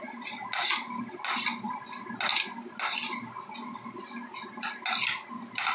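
A metal spoon clinking against a small ceramic bowl as cooked silkworms are stirred in it: about eight sharp, separate clinks at uneven intervals, several close together near the end.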